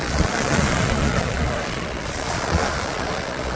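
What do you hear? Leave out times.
Small sea waves washing over and draining off rocks along the shore.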